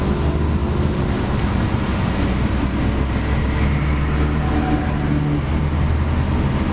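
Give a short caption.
Mercedes-Benz O-500M city-to-city bus heard from inside the passenger cabin while driving. The engine runs steadily and its pitch rises and falls with the throttle, over road and tyre noise and the rattles of the bus body.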